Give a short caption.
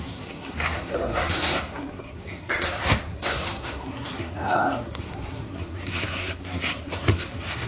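Eating at close range: irregular short clicks and taps of food being picked off a paper plate with the fingers and chewed.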